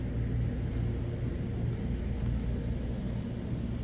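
Steady low hum and rumble of running machinery, with a few constant low tones under an even background noise.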